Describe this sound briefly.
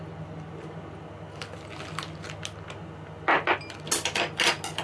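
Scattered clicks and knocks of plastic kitchen containers being handled and set down on a wooden table.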